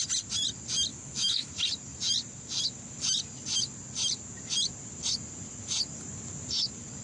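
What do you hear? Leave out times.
Yellow-vented bulbul nestlings begging.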